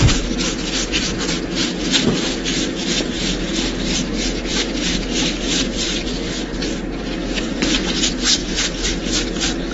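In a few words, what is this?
trading cards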